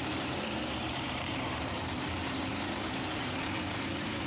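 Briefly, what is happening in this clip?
Big-block V8 engine of a Mazda mega mud truck running loud and hard in deep mud, its pitch rising and falling a little.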